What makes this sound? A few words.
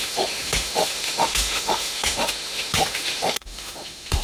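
tool strikes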